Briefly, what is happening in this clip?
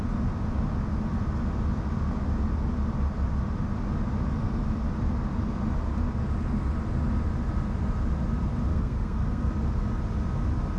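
Diesel passenger train running at steady speed, heard from inside the carriage: an even low rumble from the wheels and running gear, with a faint steady whine above it.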